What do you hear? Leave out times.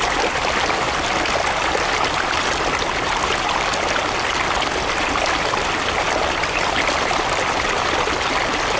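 Steady running water of a stream.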